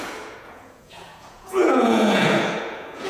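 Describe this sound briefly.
A man's heavy, voiced exhalations of effort as he lifts dumbbells, three in a row, each falling in pitch and tailing off.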